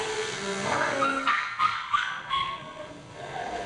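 Small dogs barking, a quick run of short, high-pitched barks between about one and three seconds in.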